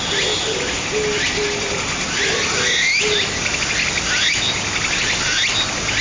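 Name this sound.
cicada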